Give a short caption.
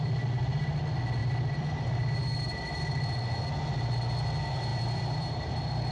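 Diesel locomotives and rolling freight cars passing, with a loud, steady low engine drone that throbs regularly.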